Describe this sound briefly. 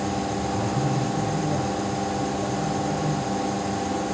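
Steady motor hum with constant hiss, broken by a few faint clicks.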